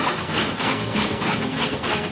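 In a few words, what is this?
electric motor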